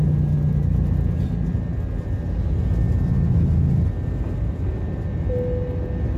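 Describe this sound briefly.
Jet airliner cabin noise during the takeoff roll: engines at takeoff power with a loud, steady low rumble from the wheels on the runway.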